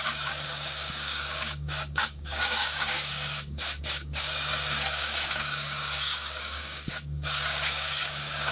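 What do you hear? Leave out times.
WD-40 aerosol can spraying onto a rusty bicycle chain in a foil tray. The spray hisses steadily in long bursts, with a few brief breaks where the nozzle is let go.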